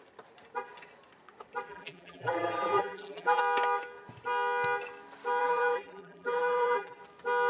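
Truck horn honking in alarm mode from the key fob's panic button: loud blasts about half a second long, repeating about once a second, starting about two and a half seconds in after a few faint short beeps.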